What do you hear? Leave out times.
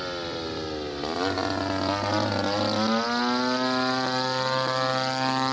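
Ultra Stick RC model plane's engine running in flight overhead.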